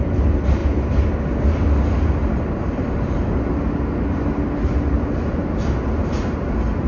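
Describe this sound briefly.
R143 subway train heard from inside the car as it runs along elevated track and slows into a station.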